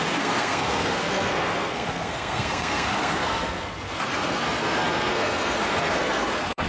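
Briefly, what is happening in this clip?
Sea surf washing onto a sandy beach.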